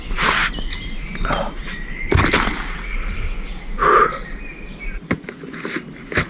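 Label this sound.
rustling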